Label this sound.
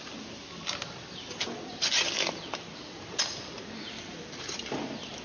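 clicks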